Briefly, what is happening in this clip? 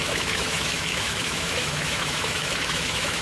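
Steady splashing and trickling of water running into a small rock-edged garden pond.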